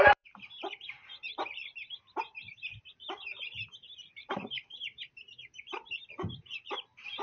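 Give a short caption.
Young aseel chicks peeping continuously in a high, busy chatter, with many sharp ticks among the calls.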